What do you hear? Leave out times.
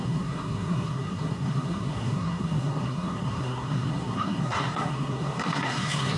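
Clanks and scrapes of a lidded aluminium cooking pot being lifted and set down on a tawa griddle on a gas hob, readying biryani to steam on dum.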